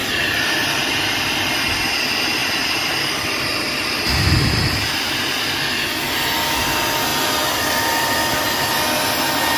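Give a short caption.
Crown CT19007 2000-watt heat gun running, its fan blowing steadily.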